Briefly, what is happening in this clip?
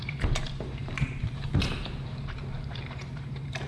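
Two people eating with metal forks: quiet chewing and mouth sounds of grilled suya meat and onions, with scattered sharp clicks of forks against the food trays.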